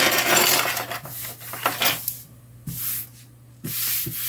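Hands handling small objects on a work surface: irregular rustling and rubbing with a few light clicks and knocks, over a steady low hum.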